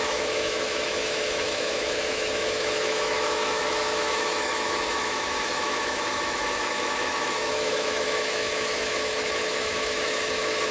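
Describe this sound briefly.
Parkside combination bench grinder and belt sander running steadily, used to take a plastic lip off a small fan's wire connector.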